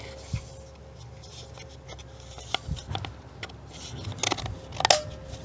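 Hard plastic parts of a Stihl string trimmer head being handled and pressed together: faint scattered ticks and rubs, then one sharp snap about five seconds in as the new face locks onto the head.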